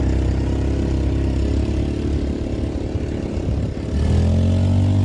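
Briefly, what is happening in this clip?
Linhai ATV engine running as the quad is ridden along a gravel track.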